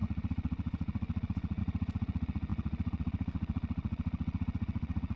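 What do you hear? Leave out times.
Sport quad's engine idling steadily while the machine sits bogged in a mud hole.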